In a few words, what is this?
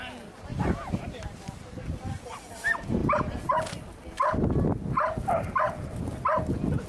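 dog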